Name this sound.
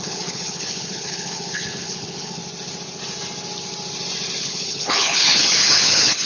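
plasma cutter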